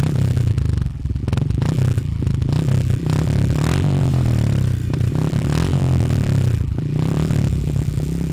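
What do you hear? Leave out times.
Honda Trail 125 (CT125) single-cylinder engine running through a Yoshimura Race Straight Cyclone straight-through full exhaust, idling steadily.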